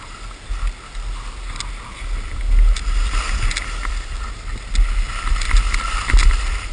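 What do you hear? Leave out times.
Skis scraping and hissing over snow in uneven surges as the skier turns down the slope, with wind rumbling on the body-worn camera's microphone and a few sharp knocks.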